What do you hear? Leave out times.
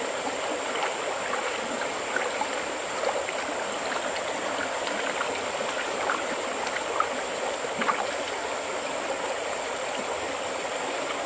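Steady rush of running water, like a small stream, with scattered small clicks through it.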